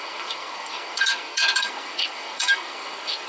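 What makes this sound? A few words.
clinks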